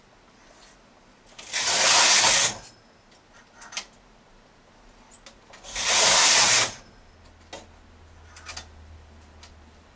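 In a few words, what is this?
knitting machine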